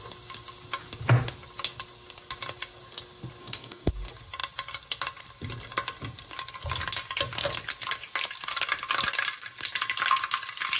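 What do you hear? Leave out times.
Cumin and mustard seeds sizzling and crackling in hot oil for a tadka.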